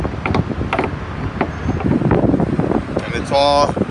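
Wind rumbling on a handheld phone microphone, with irregular handling bumps. A short held pitched sound comes near the end.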